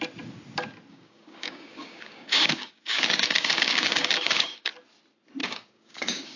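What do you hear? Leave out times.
Hand tools clicking and clinking against the valve train of a Honda EU3000i generator engine as the rocker-arm valve lash is set with a feeler gauge and wrench. Irregular sharp metal clicks come in short clusters.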